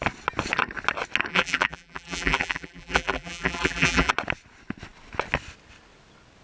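Rapid, irregular clicks and knocks from a GoPro strapped to a moving Bernese mountain dog, its mount rattling and the dog's footfalls jolting it. The knocking stops about four and a half seconds in.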